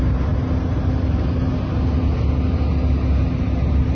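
Steady low drone with a constant hum from airport ground machinery running beside a parked airliner, such as a ground power unit or the aircraft's own auxiliary power.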